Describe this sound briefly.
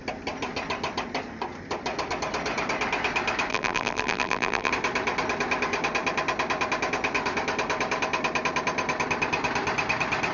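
Hydraulic rock breaker on a Cat 320D excavator hammering rock in a rapid, steady run of blows.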